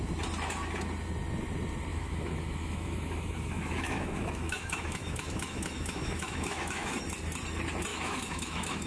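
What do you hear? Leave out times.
Hydraulic rock breaker on a Tata Hitachi excavator hammering rock in repeated rapid blows, over the steady drone of the excavator's diesel engine.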